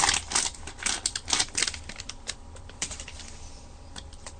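Foil Pokémon booster pack wrapper crinkling and being torn open by hand: a rapid run of crackles in the first two seconds, thinning to scattered clicks.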